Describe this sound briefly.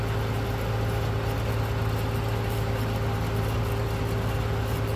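Vintage farm tractor engine running steadily under way, heard from the driver's seat.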